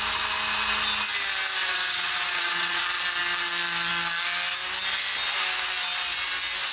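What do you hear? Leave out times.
Dremel rotary tool with a cutoff wheel cutting a slot into a foil-covered wooden lure body. It runs in three spells.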